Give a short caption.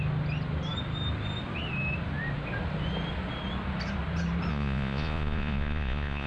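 Fast-flowing river water rushing steadily, with a songbird's short whistles and chirps repeated over it throughout.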